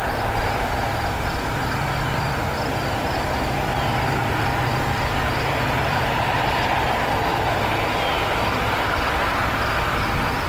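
Corn combine harvester running in the field, heard as a steady low machinery hum, with crickets chirping in an even rhythm about twice a second.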